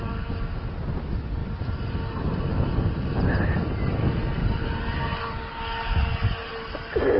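Radio-controlled model boat's motor running as it crosses a pond, a faint steady whine. Near the end it turns louder for about half a second, its pitch falling.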